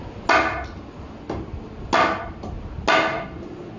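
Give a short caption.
Tongkat ali root, still fresh and wet, being chopped by hand with a blade.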